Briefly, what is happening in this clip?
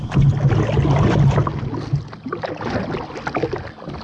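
Aqua Bound double-bladed kayak paddle dipping and pulling through calm water, with splashes and drips off the blades as the strokes alternate side to side.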